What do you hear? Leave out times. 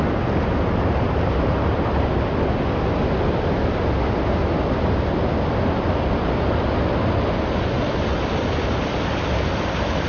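Water rushing and churning over a low concrete river weir, a loud steady rush close to the microphone.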